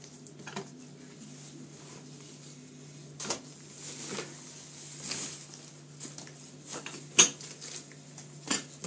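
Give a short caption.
Dishes and food containers clattering and clinking as they are handled and packed into a bag.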